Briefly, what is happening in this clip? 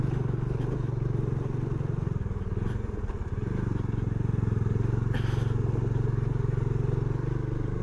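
Bajaj Dominar 400 motorcycle's single-cylinder engine running steadily as the bike is ridden along the road, with slight changes in engine speed.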